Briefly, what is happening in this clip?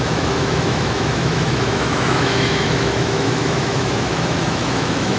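Large axial fans of a corn (grain) dryer running, a steady rushing of air with a low hum underneath.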